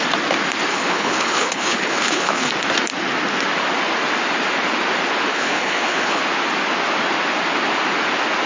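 Campfire of burning sticks crackling, with sharp pops and snaps over a steady hiss. The pops stop about three seconds in, leaving only the even hiss.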